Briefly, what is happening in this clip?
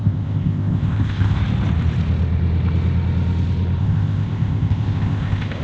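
Radial-engine propeller aircraft, among them the T-28B Trojan with its Wright R-1820 nine-cylinder radial, heard in a string of cut-together clips.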